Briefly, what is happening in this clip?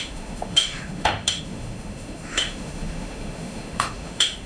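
Wooden rolling pin knocking against a round wooden board in short, irregular clacks while a paratha dough ball is rolled out.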